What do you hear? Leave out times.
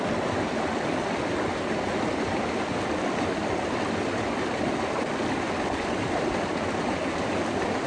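Stream water running and splashing over rocks, a steady rushing hiss.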